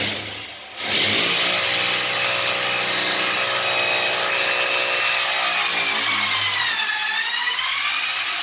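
Corded hammer drill running, boring a hole into the wall. Its motor falters briefly about half a second in, then runs steadily. The pitch sags and recovers about three-quarters of the way through as the bit takes load.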